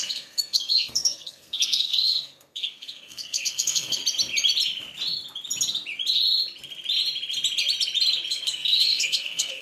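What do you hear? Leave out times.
Canaries singing.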